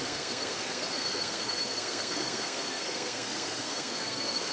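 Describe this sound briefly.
Riverside forest ambience.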